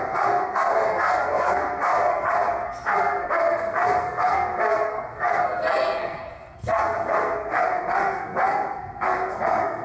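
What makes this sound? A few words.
dog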